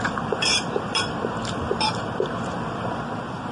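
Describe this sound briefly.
Close-up chewing and smacking of a mouthful of egg noodles, heard as scattered short clicks, with a metal fork clinking on a plate.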